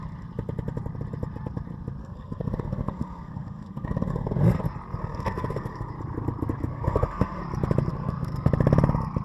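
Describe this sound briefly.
Trials motorcycle engine running at low revs.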